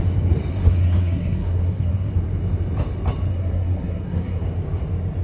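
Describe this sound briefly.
KORAIL passenger train pulling out and running away down the line. Its rumble fades steadily, with a few faint clicks from the wheels.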